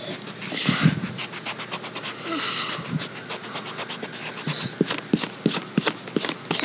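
Pencil drawing on paper: short scratchy strokes among many small clicks and taps from handling close to the microphone.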